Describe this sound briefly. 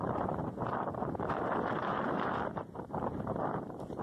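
Wind buffeting the microphone in loud, uneven gusts.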